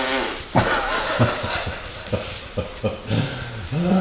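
A buzzy, wavering fart noise in the first half-second or so, followed by short bursts of laughter.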